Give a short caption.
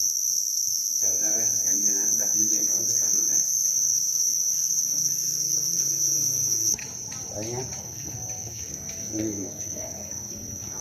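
A dense chorus of many farmed black crickets (two-spotted crickets) chirping without a break, a steady high trill from the breeding bins.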